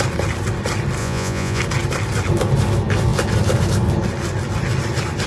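Shaving brush working soap lather over a stubbled face: a soft, irregular bristly swishing and crackling of lather with many small clicks.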